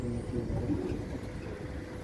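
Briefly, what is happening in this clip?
Tram running on street rails, heard from on board: a steady low rumble with a faint motor whine.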